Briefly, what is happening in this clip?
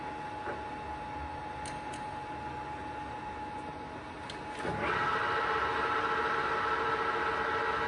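Ajax gap bed centre lathe running with a steady gear whine.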